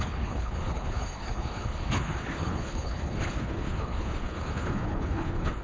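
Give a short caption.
Freight train of tank cars rolling slowly past: a steady rumble of steel wheels on rail, broken by frequent clanks and clicks, with brief high wheel squeals now and then.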